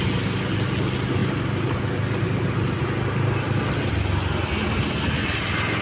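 Motorcycle engine running steadily while riding at an even pace.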